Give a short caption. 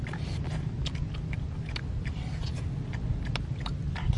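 Close-up eating sounds of children biting and chewing cooked eel, with many quick small clicks and crunches over a steady low rumble.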